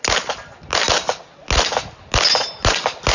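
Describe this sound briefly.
A short shot-timer beep.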